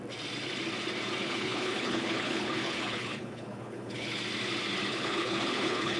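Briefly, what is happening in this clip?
A lathe runs with a steady hum while a turning tool cuts the spinning white workpiece, making a hissing scrape.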